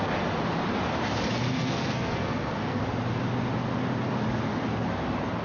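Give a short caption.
Suzuki GSX-S750's inline-four engine idling steadily through a Yoshimura AT2 stainless exhaust.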